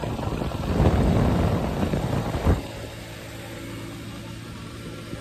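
Motorcycle engine and wind rush on the road, loudest about a second in. Then, about three seconds in, a sudden change to a quieter, steady engine drone of a motorcycle cruising at constant speed.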